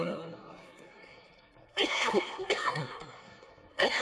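A man's chanted prayer over a microphone ends and its echo fades. About two seconds in comes a sudden cough-like vocal burst, repeated by a strong echo, and another starts at the end.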